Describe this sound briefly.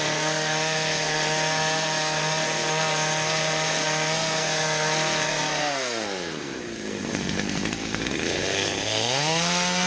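Stihl chainsaw cutting a deep slot into a log at full throttle. Its engine pitch drops and climbs back several times as the throttle is eased off and squeezed again between plunges.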